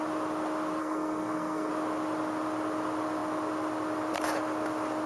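Steady low room hum with two faint constant tones, broken by one sharp click about four and a half seconds in and a few fainter ticks after it.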